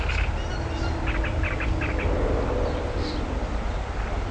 Vilkaviskis, Lithuania, lake
soundscape at the lake